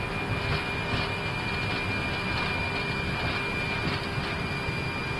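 Airbus A320 cockpit noise on the takeoff roll with takeoff thrust set: a steady rumble of the engines and the wheels on the runway, with a thin steady high tone and faint repeated knocks.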